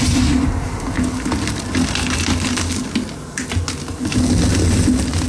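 Reformed gym chalk being crushed by fingers in a plastic tub: soft crunching and crackling of the crumbling chalk over dull thumps of the pressing hands, with the heaviest thump right at the start.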